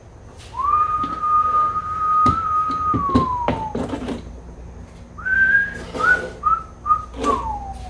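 A man whistling: one long held note that slides down at its end, then a run of five short notes stepping downward. Knocks of a hard plastic tool case being handled and set down on a table come under the first note.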